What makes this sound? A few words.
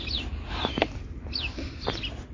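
splash, birds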